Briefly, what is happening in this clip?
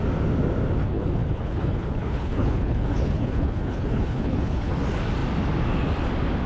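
Steady street traffic noise heard on the move.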